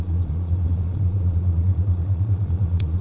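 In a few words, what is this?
vehicle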